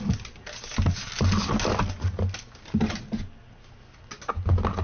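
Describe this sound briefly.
Foil trading-card pack wrapper crinkling and rustling as gloved hands pull the cards out, with irregular handling knocks and low thumps.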